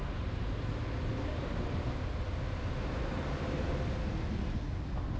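Steady low rumble of a car driving through city streets, with wind buffeting the microphone.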